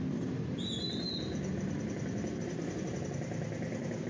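Motor vehicle engine running steadily close by, with a brief high, rising squeak about half a second in.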